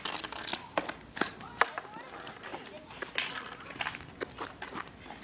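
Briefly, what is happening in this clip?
Street hockey play: sharp, irregular clacks and knocks of sticks and ball on pavement, with voices calling out.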